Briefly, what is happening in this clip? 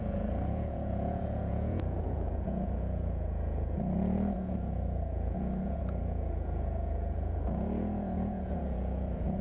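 ATV (quad bike) engine under load on a rough dirt trail, its pitch rising and falling again and again as the throttle is opened and eased, over a steady low rumble.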